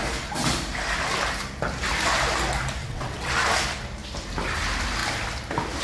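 Muddy floodwater on a tiled floor splashing and sloshing as it is pushed along with a cloth-wrapped floor squeegee, in repeated swishes about every second and a half.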